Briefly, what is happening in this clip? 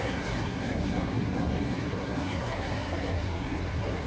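Container wagons of a long intermodal freight train rolling past at speed.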